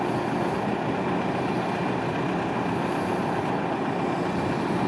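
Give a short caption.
Steady drone of heavy engines running.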